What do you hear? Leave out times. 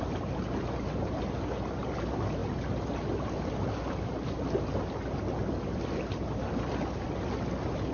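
Water boiling: steady, continuous bubbling with no pauses.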